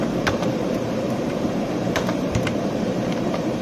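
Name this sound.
computer mouse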